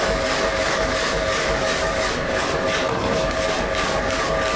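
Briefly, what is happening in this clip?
Glowing hot steel block being forged round under a rapid, even run of hammer blows.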